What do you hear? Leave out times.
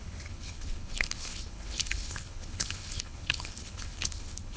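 Hands rubbing and squeezing a grainy body scrub into skin on an arm and shoulder, making a soft wet rubbing with irregular, crisp crackling clicks.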